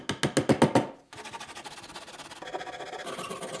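A mallet taps a wooden dowel peg into a chair joint in a quick run of about ten strikes within the first second. Then a Japanese flush-cut pull saw rasps steadily across the peg, trimming it flush.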